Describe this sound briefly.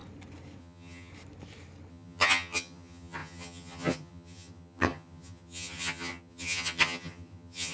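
Sheets of printer paper being handled: irregular crisp rustling and flipping, with a few sharp clicks and taps as the stack is knocked together. A faint steady low hum runs underneath.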